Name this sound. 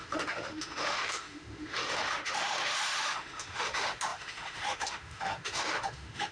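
boiling milk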